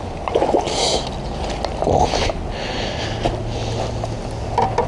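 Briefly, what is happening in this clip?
A freshly landed crappie flopping on dry leaves and pebbly ground: a few scattered rustles and light knocks.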